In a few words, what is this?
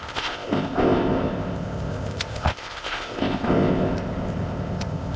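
shotgun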